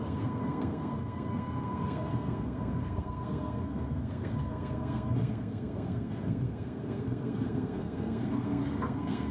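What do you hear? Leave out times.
Tatra T5C5 tram heard from inside the car while running along the track: a steady rumble of wheels on rails with scattered clicks over rail joints.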